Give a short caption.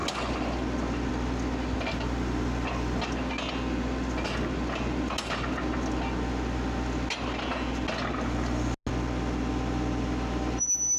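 Truck-mounted water-well drilling rig running steadily, with occasional metallic clicks and knocks from the drill pipe and rotary head.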